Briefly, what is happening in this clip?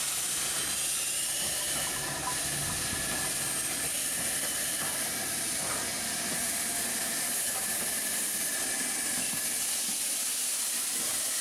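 Great Northern Railway class N2 steam tank locomotive moving up at low speed with steam hissing and rail noise.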